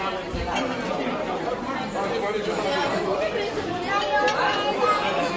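Chatter of many diners talking at once in a busy restaurant dining room, with a few light clinks of cutlery on plates.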